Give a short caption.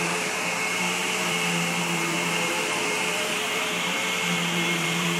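Upright vacuum cleaner running steadily as it is pushed over carpet, a constant motor hum and airflow hiss.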